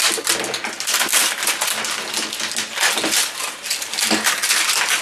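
Plastic wrapping crinkling and crackling in irregular bursts as it is peeled and torn off toy potion bottles by hand.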